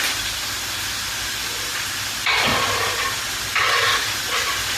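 Grated carrot being tipped from a cutting board into a pan of frying onion, with a short scraping, sizzling rush about two and a half seconds in and another about a second later.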